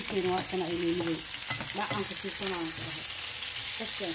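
Meat and onion slices sizzling in hot oil in a cast-iron pan, stirred and pushed about with a wooden spatula. Pitched, voice-like sounds come and go over the sizzle.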